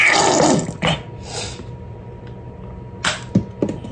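Plastic ketchup squeeze bottle squeezed into a saucepan, squirting out with a noisy splutter for under a second, followed by a sharp click. A little past three seconds in, a sharp knock and two lighter ones as the bottle is set down on the counter.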